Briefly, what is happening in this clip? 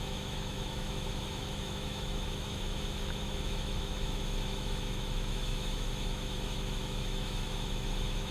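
Towing boat's engine running at a steady speed, a constant drone with water rushing from the wake.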